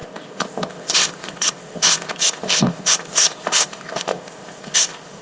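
Hand socket ratchet clicking in short, irregular strokes, about two or three clicks a second, as the hold-down bolts of a new ignition coil pack on a Dodge Neon's 2.0 L engine are run in.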